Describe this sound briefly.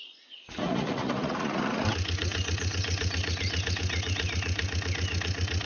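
Birds singing.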